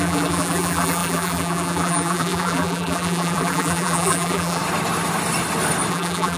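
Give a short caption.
Metal lathe running with a steady hum while a carbide cutting tool turns a steel workpiece, the tool cutting continuously.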